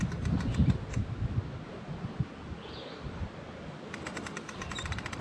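Mitchell 408 spinning reel being cranked, its rapid ratchet clicking in two spells: one to about one seconds in, then again from about four seconds in, after a quieter stretch.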